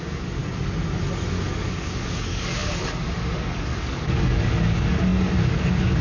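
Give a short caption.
A heavy metal axle housing tube is shifted and rubbed against the workshop floor.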